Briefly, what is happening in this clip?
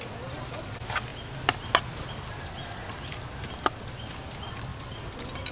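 Metal spoons and tongs clicking and scraping against a plate and a steel bowl as boiled chicken leg meat is pulled apart: scattered light clicks.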